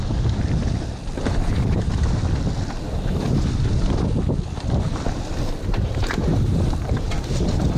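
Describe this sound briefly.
Mountain bike running fast down a muddy dirt trail: wind buffeting the action camera's microphone over a steady tyre rumble, with frequent short knocks and rattles as the bike hits bumps.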